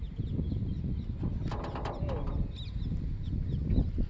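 Wind buffeting the microphone in a low, steady rumble, with a few faint short chirps or squeaks, one falling squeak about two seconds in.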